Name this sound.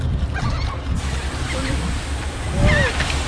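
gull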